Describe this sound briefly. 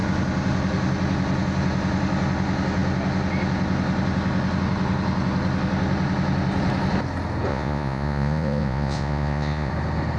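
Fire engine's diesel engine running steadily close by.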